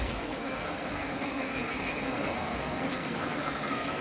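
A faint, steady, high-pitched insect drone, with a few brief, faint bird chirps over it.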